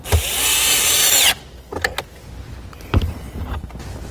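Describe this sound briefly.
Cordless electric screwdriver (Worx) driving in a bolt.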